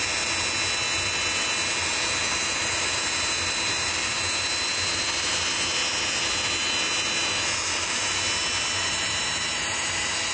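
Dremel rotary tool motor running steadily at high speed: a constant high whine over an even hiss.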